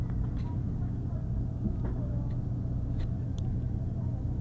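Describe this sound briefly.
Steady low hum of a refrigerated display case running, with faint scattered clicks.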